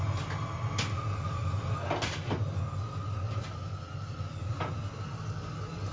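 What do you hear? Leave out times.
Long-handled propane torch burning steadily as its flame is held into a wood stove's firebox to light the wood. A few sharp knocks or clicks come through it.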